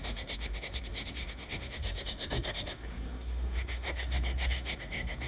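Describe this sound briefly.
Coloured pencil shading on sketchbook paper: fast, even back-and-forth scratchy strokes.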